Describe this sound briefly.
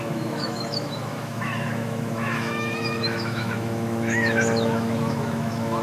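Background sound: a steady low hum, with faint high-pitched children's voices coming and going and short chirps of small birds.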